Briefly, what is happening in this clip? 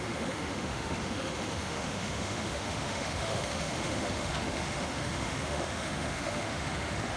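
Tulip bulb washing and grading machinery running: a steady mix of motor, conveyor and rattling bulbs with rushing water.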